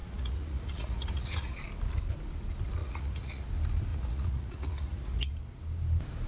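Typing on a computer keyboard: scattered key presses entering a login name and password, over a low steady hum.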